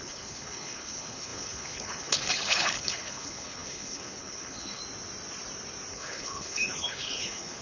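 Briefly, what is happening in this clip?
Steady, high-pitched drone of insects calling in the summer air.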